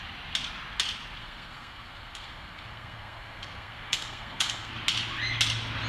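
Sharp clicks over a steady outdoor hiss. The clicks come singly, about eight of them and more often in the second half, and a low hum comes in about halfway.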